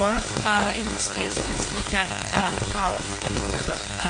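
A woman speaking into a microphone in a large hall, over a steady crackling hiss of recording noise.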